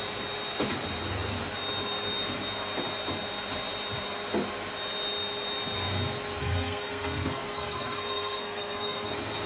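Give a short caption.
Canister vacuum cleaner running with a steady motor whine over a rushing hiss.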